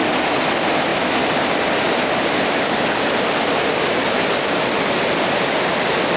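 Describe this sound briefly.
A river in flood, swollen by heavy rain to about a metre above normal, rushing as brown whitewater over rocks and rapids. It is a loud, steady roar of water with no let-up.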